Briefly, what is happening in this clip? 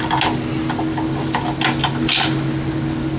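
Hand ratchet and socket going back over bolts on a motorcycle engine: scattered metal clicks and clinks.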